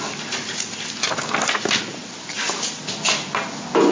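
Pen writing on paper: quiet, short scratchy strokes, with a louder brief sound near the end.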